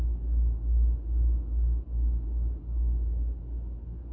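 A low rumble that swells and fades unevenly, with a faint hum underneath.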